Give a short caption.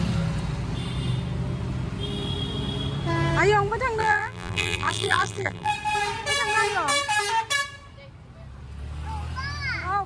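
Street traffic noise and the low road rumble of a moving open electric rickshaw, with vehicle horns tooting.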